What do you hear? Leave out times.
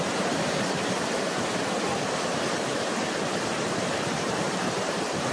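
Fast-flowing floodwater rushing in a swollen river: a steady, constant noise.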